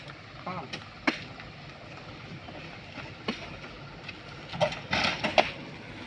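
Oil palm fresh fruit bunches being handled and loaded onto a dump truck: several sharp knocks spaced through, and a busier patch of knocks and rustling near the end.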